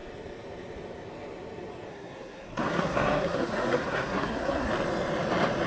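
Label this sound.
blowtorch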